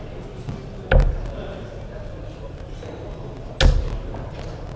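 Two darts thudding into a sisal bristle dartboard, one about a second in and one near four seconds, each a sharp, loud thunk with a short tail.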